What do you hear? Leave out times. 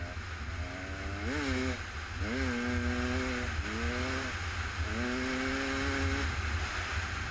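Offroad vehicle engine revving in a series of short pulls, each rising in pitch and dropping back, over a steady low rumble.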